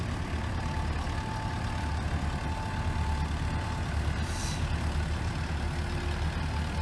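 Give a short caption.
Antique tractor engine running steadily at low speed under load as it pulls a weight-transfer sled in a tractor pull: a constant deep engine drone.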